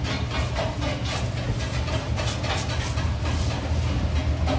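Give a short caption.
Kitchen clatter.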